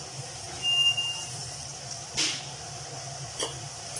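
Potato fries deep-frying in hot oil in an aluminium kadai, a steady sizzle, with a few sharp clinks of the spatula against the pan later on. A short high beep sounds about a second in.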